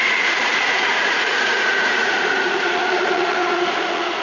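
An older-type Seoul Subway Line 5 train running into the station over steel rails, its motor whine falling steadily in pitch as it brakes.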